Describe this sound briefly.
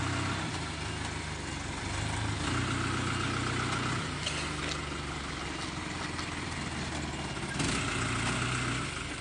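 Crane truck's engine running at low revs throughout, its note wavering slightly as the truck is manoeuvred slowly into a tight space.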